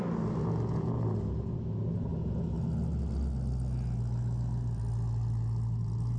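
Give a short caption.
C6 Corvette V8 running through a custom full 3-inch exhaust.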